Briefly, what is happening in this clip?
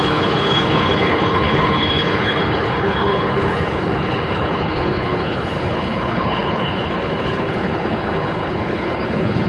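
Freight trains rolling slowly over steel railway bridges: a steady rumble of rail cars with thin, high wheel squeals coming and going.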